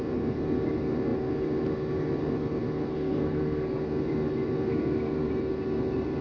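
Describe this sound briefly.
Steady cabin drone of a Boeing 737's turbofan engines heard from a window seat during the climb.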